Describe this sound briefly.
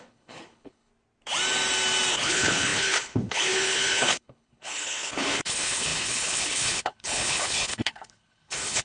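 Cordless drill running in repeated short bursts against plywood, a motor whine that starts and stops about a dozen times.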